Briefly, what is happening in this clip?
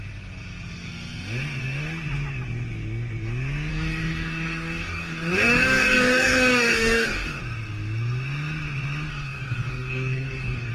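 Two-stroke snowmobile engine revving up and down over and over as the sled is ridden across snow drifts.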